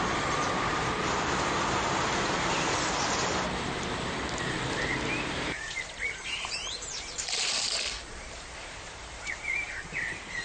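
Outdoor ambience: a steady wash of background noise for the first half, then small birds chirping, broken about two seconds later by a short loud burst of noise.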